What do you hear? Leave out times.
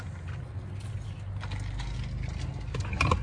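Steady low hum of a parked car's idling engine, heard from inside the cabin.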